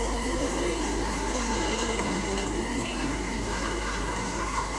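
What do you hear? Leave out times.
De'Longhi Stilosa espresso machine's vibratory pump running steadily with a low, even hum while pulling an espresso shot into a glass cup.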